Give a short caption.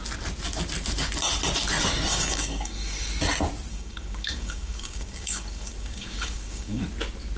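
Close-miked chewing of food, mixed with a metal fork clinking and scraping on a plate. A few sharp clinks stand out at irregular moments among the softer crackly chewing.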